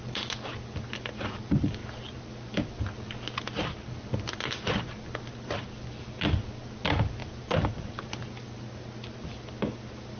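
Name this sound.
slime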